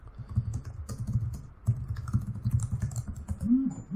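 Typing on a computer keyboard: quick, irregular keystrokes. Near the end come two brief low hums, the loudest moment.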